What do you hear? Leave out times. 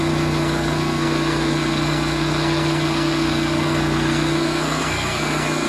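Engine of a Vallee Green Monster Wide portable band sawmill running steadily under load as the band blade cuts through a 48-inch maple log.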